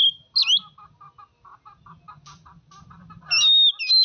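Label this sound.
magpie-robin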